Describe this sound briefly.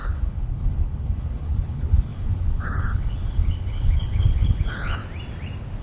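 Harsh, short bird calls repeated at irregular intervals, sometimes in quick runs, over a steady low rumble.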